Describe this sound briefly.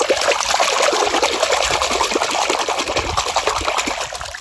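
Water trickling and splashing, first in a couple of short spells.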